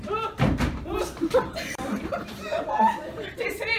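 Several voices talking and laughing, with a sharp thump right at the start and a duller knock about half a second later.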